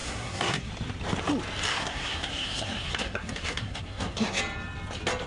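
Rustling of plastic food bags and small clinks of cups and dishes as people eat, over a steady low hum.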